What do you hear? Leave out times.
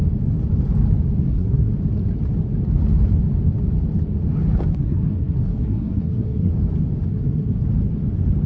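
Steady low rumble inside the cabin of an Airbus A350-900 as it taxis: the Rolls-Royce Trent XWB engines at idle and the landing gear rolling over the concrete, with a couple of faint ticks.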